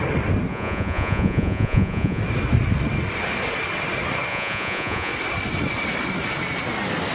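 Jet airliner on low approach passing overhead. Its engines make a steady rumble with a high whine, and the whine drops in pitch near the end as the plane goes over. Wind buffets the microphone in the first half.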